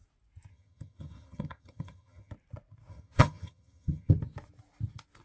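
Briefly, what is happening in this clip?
Hands handling a shrink-wrapped trading-card booster box on a playmat: a run of light knocks, taps and plastic scratches.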